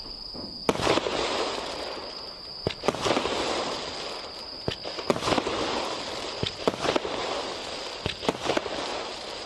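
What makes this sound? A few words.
fireworks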